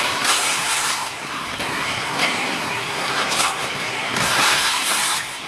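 Lathe spinning an aluminium blank while a hand-held turning tool is pressed against it and cuts it, giving about four scraping passes of a second or less each over the machine's running noise.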